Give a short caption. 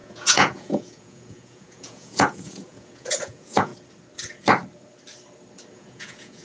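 Kitchen knife chopping on a wooden cutting board.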